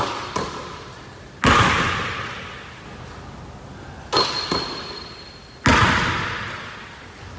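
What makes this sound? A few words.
basketball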